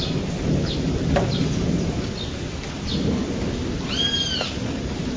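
Animal calls outdoors: short, high, falling chirps repeating at an even pace, and one longer call that rises and falls about two-thirds of the way through, over a steady low rumble.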